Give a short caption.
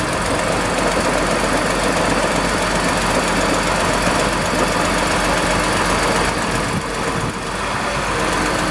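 Volvo G730 VHP motor grader's diesel engine idling steadily.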